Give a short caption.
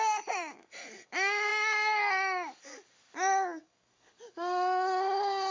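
A baby crying hard.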